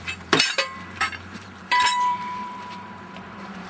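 Steel hand tools clinking and clanking against each other as they are put down: four sharp metallic clanks in the first two seconds, the last leaving a ringing tone that fades over about a second and a half.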